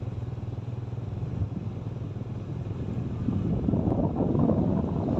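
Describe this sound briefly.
Motor vehicle engine sound with a steady low hum.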